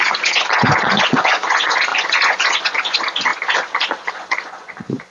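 Audience applauding with many rapid hand claps, dying away about four and a half seconds in.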